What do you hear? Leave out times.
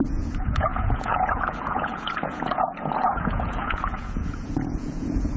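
Muffled underwater sound picked up by a submerged camera.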